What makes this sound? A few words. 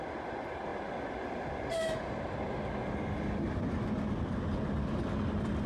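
passenger train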